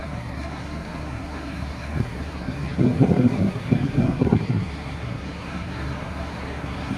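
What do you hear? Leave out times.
Heavy diesel machinery at an earthworks site, such as a dump truck and loader, running steadily.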